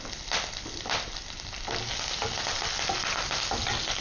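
Hot oil sizzling in a nonstick kadai as a South Indian tempering fries: mustard seeds, urad dal, chana dal and chillies. A wooden spatula stirs and scrapes through it, and the sizzle gets louder about two seconds in.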